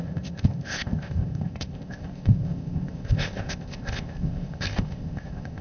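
Paper raffia yarn crackling and rustling faintly in short, irregular scratches as a crochet hook pulls loops through the stitches.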